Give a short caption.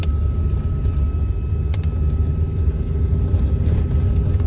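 Steady low rumble of a car's engine and tyres heard from inside the moving car's cabin.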